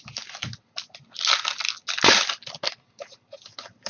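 Football trading cards and their packaging handled on a table: a run of light rustles and clicks, with one loud crinkling crack a little past two seconds in.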